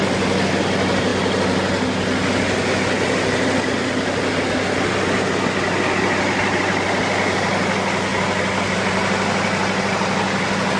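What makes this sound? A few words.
welder engine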